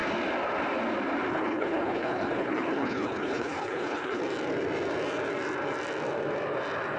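Loud, steady jet noise from an F-16's Pratt & Whitney F100 turbofan as the fighter flies a display manoeuvre.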